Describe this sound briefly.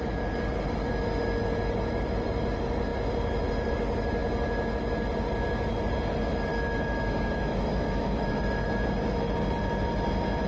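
Pacific National 81 class diesel-electric freight locomotive running slowly past at close range: a steady engine drone with a whine.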